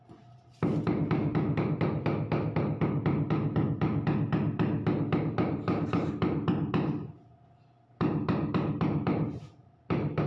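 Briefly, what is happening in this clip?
A hammer tapping on a large ceramic floor tile to bed it level into the wet mortar. It starts with a handful of separate knocks.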